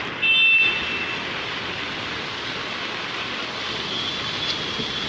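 Steady hiss of rain and floodwater across a flooded street, with a short, loud, high-pitched vehicle horn beep about half a second in and a fainter high horn tone near the end.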